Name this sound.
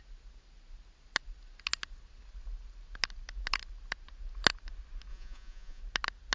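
fishing gear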